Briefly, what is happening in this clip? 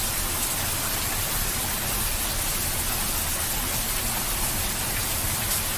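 Heavy rain falling steadily, the drops splashing onto a puddled flat surface close by.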